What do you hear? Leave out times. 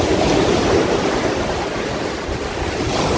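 Small ocean waves breaking and washing up over sand and rocks at the shoreline.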